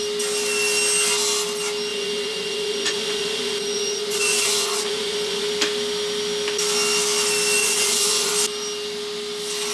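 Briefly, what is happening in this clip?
Table saw running with a steady whine while cutting Brazilian cherry stair treads.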